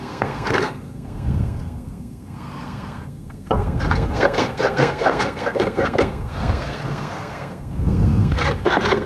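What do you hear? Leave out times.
Small hand plane shaving across the corner joint of a door frame, steel scraping on wood in repeated rasping strokes, to level the joint so there is no step between the frame pieces.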